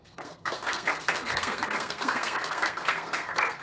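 Audience applauding, starting about half a second in and dying away just after the end.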